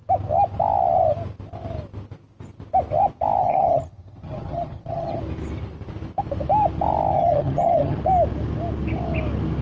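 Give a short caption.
Spotted dove cooing.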